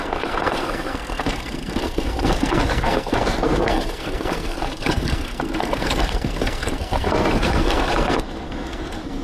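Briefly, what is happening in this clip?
Footsteps crunching and scuffing over stony, brushy ground, an irregular run of clicks and crackles.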